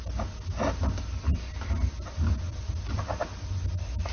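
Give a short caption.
A low, steady hum with a few faint clicks.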